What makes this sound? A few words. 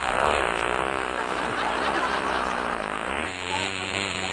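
crowd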